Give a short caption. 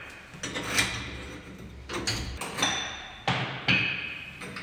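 Hammer and chisel knocking out plaster from around old water pipes in a wall: a string of irregular sharp blows, some with a brief metallic ring.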